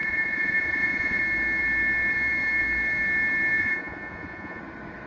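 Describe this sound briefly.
Station departure warning signal.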